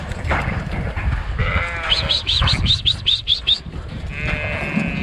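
Dohne-Merino cross sheep bleating in the yards, with a long bleat starting near the end. In the middle comes a fast run of about ten short, high chirps, which is the loudest part.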